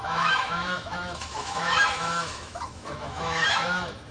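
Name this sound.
goose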